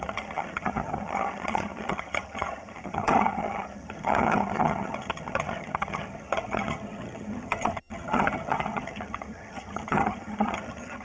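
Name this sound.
sewer camera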